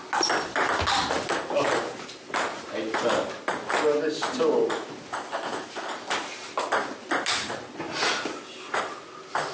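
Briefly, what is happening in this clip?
Table tennis rallies: the ball clicking back and forth off the bats and the table in quick runs of hits, with pauses between points. Voices talk in the background.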